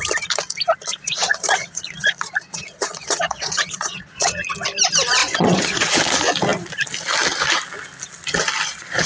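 Francolin (teetar) chicks pecking and scratching on cardboard and grit: many short taps and clicks, with a louder rustling flutter of wings about five and a half seconds in.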